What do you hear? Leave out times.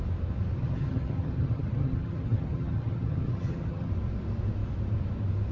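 Steady low rumble of a container ship under way in heavy seas, with the rush of wind and breaking water against the hull.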